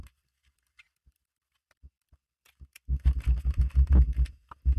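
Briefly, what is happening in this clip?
Hands pressing and working around a laptop's keyboard panel to snap its plastic clips back into the chassis: clusters of dull knocks and rubbing, with a few sharp clicks in between.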